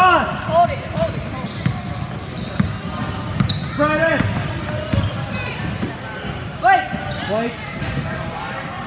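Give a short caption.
Basketball game sounds in a gym hall: a ball being dribbled on the court and voices of players and spectators.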